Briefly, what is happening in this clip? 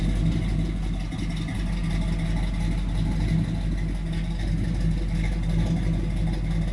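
Chevrolet Nova Yenko tribute's V8 engine idling steadily through its exhaust, heard close up from beneath the car.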